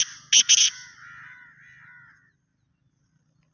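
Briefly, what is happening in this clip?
Black francolins calling.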